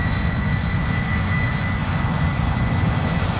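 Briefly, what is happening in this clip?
Boeing 767-300ER's General Electric CF6-80C2 turbofans spooling up to takeoff thrust.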